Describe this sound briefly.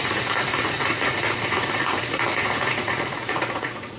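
Water in a hookah vase bubbling through a long draw on the hose, a dense crackling gurgle.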